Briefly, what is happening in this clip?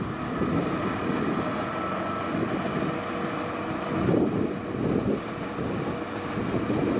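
Small tractor engine running hard.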